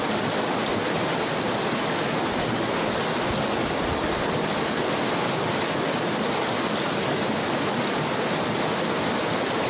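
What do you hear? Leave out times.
Steady rushing of a shallow stream running over rocks.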